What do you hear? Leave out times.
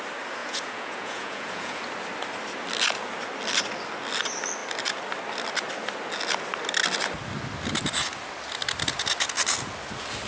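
Carving knife slicing shavings off a birch-wood cup: a series of short crisp cuts coming in quick clusters, with pauses between.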